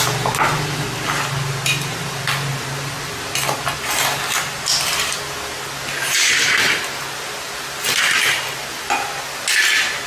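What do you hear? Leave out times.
Large kitchen knife chopping through raw sea crab shells on a wooden cutting board: irregular sharp knocks and cracks.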